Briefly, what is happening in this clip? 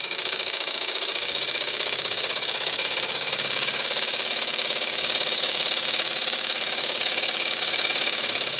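Small homemade oscillating (wobbler) engine running on compressed air.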